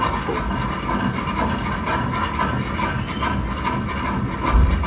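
Wax crayon scratching on paper in small, quick circular strokes: a faint, continuous rasp of rapid rubbing strokes.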